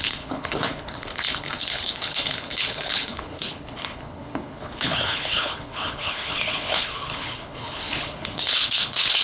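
Hand tools prying and scraping at a smartphone's glued-in battery: irregular clicks and scrapes of metal on plastic, a steadier scrape in the middle, and the loudest, densest scraping and crackling near the end as the battery is forced loose.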